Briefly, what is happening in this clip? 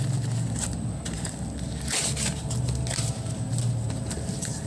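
Paper and packing tape being torn and crumpled by hand as a firecracker's wrapping is stripped off, in a series of short, irregular rips, over a low steady hum.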